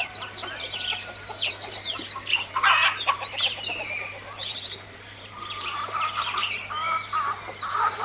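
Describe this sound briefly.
Farmyard ambience of chickens.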